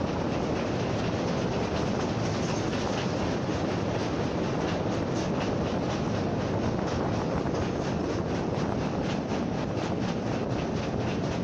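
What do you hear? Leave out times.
A heritage train of vintage carriages running at speed, a steady loud rush of wheels on rails with clickety-clack, while crossing a steel bridge. Wind rushes over the microphone held out of the carriage window.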